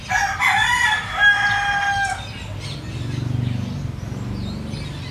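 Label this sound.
rooster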